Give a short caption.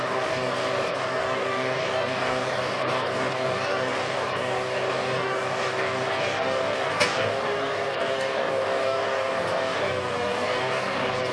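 Hitachi Kiesel KMC520 high-reach demolition excavator's diesel engine and hydraulics running steadily under load.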